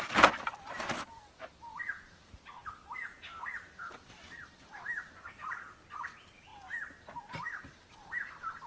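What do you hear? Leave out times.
Many birds chirping in a busy, continuous chorus of short, quick calls.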